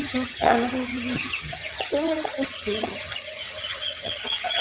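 Chickens clucking, a few short pitched calls, with a faint run of quick high chirps in the later part.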